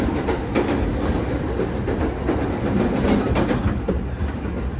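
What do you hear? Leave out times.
Running noise heard inside a Tokyo Waterfront Area Rapid Transit 70-000 series commuter train car at speed. The wheels give a steady rumble on the rails.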